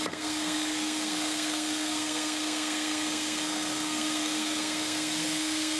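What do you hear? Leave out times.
Vacuum cleaner running steadily, a strong hum over a rushing hiss of air, while its wand and floor-brush nozzle are run over a cat's fur.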